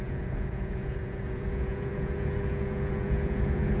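Steady car engine drone and road noise while cruising at highway speed, without revving.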